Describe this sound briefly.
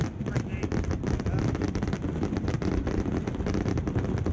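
Fireworks display: aerial shells bursting in a dense, unbroken run of loud bangs and crackling, with people's voices mixed in.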